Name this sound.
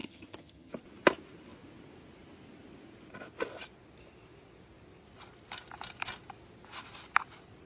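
sizzling meat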